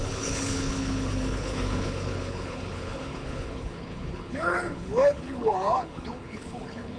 Gosford St, Coventry, UK - Tuesday afternoon, walking down Gosford Street